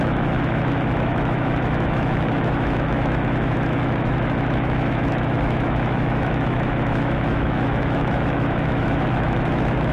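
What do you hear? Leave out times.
Fanagoria microlight trike's rear pusher engine and propeller running loud and steady in flight, an even drone with no change in power.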